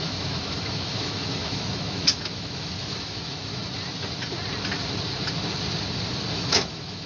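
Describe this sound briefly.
Combine harvester running while cutting rice: a steady drone with a high hiss over it, swelling and fading as the machine works along the field.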